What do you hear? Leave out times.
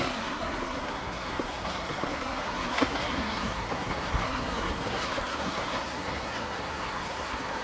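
Steady rush of a fast-flowing shallow river.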